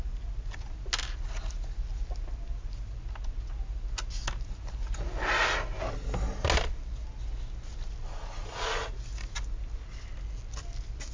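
Plastic screen bezel of an MSI laptop being pried off its double-sided adhesive by hand: small scattered clicks, two short peeling crackles, and one sharp snap about six and a half seconds in, the loudest sound.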